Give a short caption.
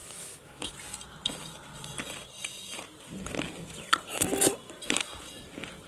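Fingers scraping and scooping wet clay paste around a steel plate.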